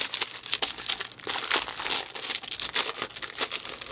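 Thin plastic packaging bag crinkling with many quick irregular crackles as it is pulled open by hand around a laptop sleeve.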